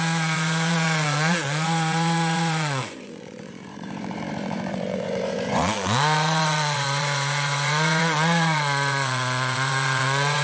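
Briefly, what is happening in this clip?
Small New West two-stroke chainsaw cutting sengon trunks at high revs, its engine note sagging and recovering again and again as the chain bites into the wood.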